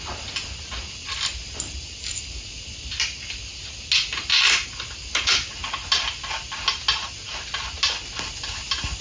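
Small metal clicks and taps as parts are handled and fitted into the main bearing area of an engine block, several a second, with a few louder clinks about four and a half seconds in.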